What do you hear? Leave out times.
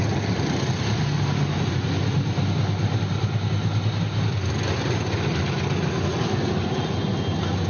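Auto rickshaw engine running steadily, with road and wind noise, heard from the passenger seat.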